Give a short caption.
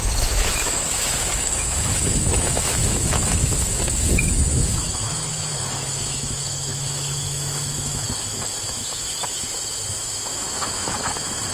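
Steady chorus of insects, several high, even trills sounding together throughout.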